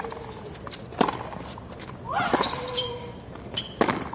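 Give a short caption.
Tennis rally.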